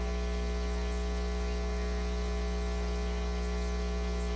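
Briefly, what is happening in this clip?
Steady electrical mains hum and buzz with a hiss of static: a strong low drone with many steady overtones above it.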